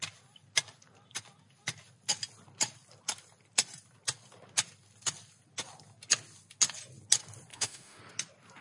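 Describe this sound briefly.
Garden hoe working the soil of a raised bed.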